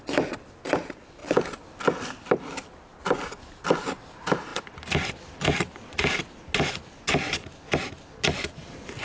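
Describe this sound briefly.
Cleaver chopping bell peppers on a wooden cutting board.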